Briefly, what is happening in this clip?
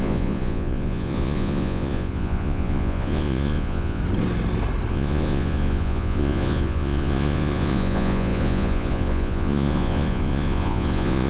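KTM adventure motorcycle's engine running under way, its note rising and falling with the throttle.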